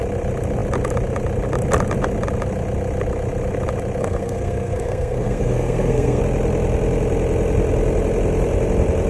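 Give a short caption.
A vehicle engine running steadily at low speed, its pitch shifting a little now and then.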